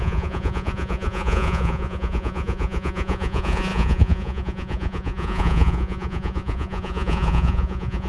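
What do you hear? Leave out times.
Old White farm tractor's engine running at raised throttle just after an ether-assisted cold start, with occasional uneven surges in its note as it warms up.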